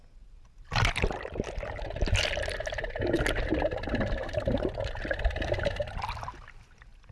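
Water splashing and gurgling around a mask-mounted GoPro as it goes under a pool's surface. A sharp splash comes about a second in, then muffled underwater rushing and bubbling that dies down shortly before the end.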